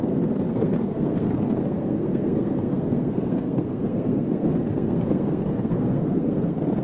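Wind buffeting the microphone on a moving ship's deck: a steady, dense low rumble that cuts off abruptly at the very end.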